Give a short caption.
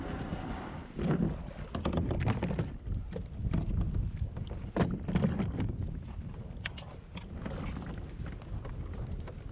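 Wind buffeting the microphone of a camera mounted on a kayak, a steady low rumble, with scattered knocks and clicks.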